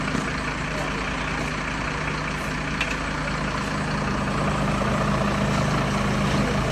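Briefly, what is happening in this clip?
Fire engine's diesel engine idling steadily, a low even hum. A few sharp knocks cut through it.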